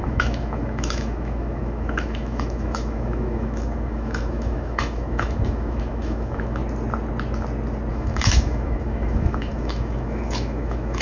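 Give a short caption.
Shiba Inu biting and chewing on a big bone chew treat: irregular sharp crunches and teeth clicks.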